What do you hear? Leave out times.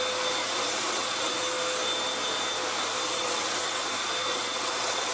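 Beaumark TinyTurbo V600 (BM222) handheld vacuum cleaner running steadily as its brush sweeps spilled detergent powder off a hard tiled floor. Its small motor gives a constant whine over the rush of air.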